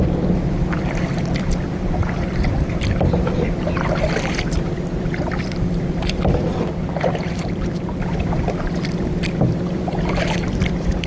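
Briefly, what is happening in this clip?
Kayak being paddled: water washing and dripping around the paddle and hull.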